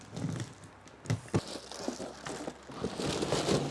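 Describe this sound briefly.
Clear plastic bag crinkling and cardboard rustling as hands unpack a shipping box.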